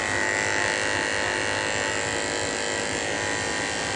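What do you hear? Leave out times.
Cordless electric dog-grooming clippers with a #30 blade running steadily with a buzzing hum as they shave the pads of a Yorkshire terrier's paw.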